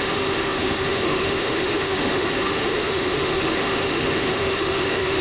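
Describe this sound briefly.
Space Shuttle solid rocket booster burning during ascent, heard through a camera mounted on the booster itself.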